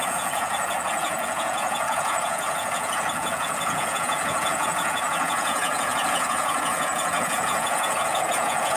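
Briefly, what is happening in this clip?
Tracked rice combine harvester running under load while cutting and threshing standing rice: a steady engine and machinery drone that grows gradually louder as the machine comes closer.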